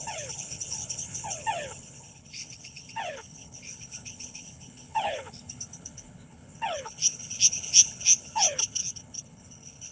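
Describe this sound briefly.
A night chorus of male tree frogs calling, with insects trilling underneath. It opens with short falling whistled notes.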